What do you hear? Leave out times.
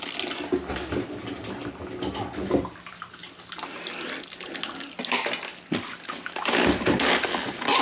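Water rushing through the plugged kitchen sink's drain plumbing in two long stretches.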